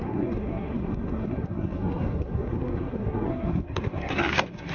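Steady engine drone inside a truck's cab. About three and a half seconds in, a loud rushing noise swells and cuts off sharply, then another burst comes near the end, as a truck trailer comes alongside in a cloud of road spray and slush.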